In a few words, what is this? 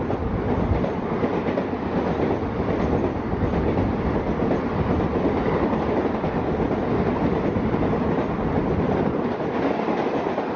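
train horn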